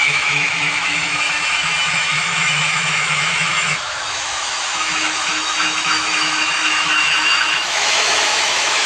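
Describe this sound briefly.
Angle grinder fitted with a wire cup brush running against a hot H13 steel tool clamped in a vise.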